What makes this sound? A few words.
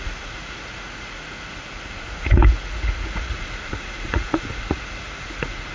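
footbridge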